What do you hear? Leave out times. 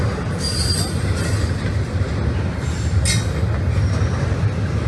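Double-stack intermodal freight train rolling past, with a steady low rumble from its container well cars.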